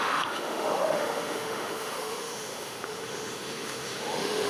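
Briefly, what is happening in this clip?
Passing road traffic.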